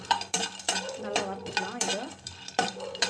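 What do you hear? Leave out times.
A spatula stirring and scraping cashew pieces as they roast in a kadai.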